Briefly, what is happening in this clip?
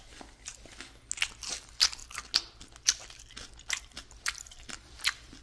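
Close-miked chewing of crispy fried chicken: wet mouth sounds and many irregular sharp crunches of the crust, recorded on a binaural ear-shaped microphone.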